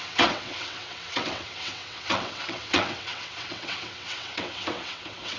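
Silicone spatula stirring and scraping a paneer and sugar mixture around a pan as it roasts on the stove, a soft scrape roughly every second over a steady sizzle. The mixture is in the last stage of roasting, with the burfi nearly ready.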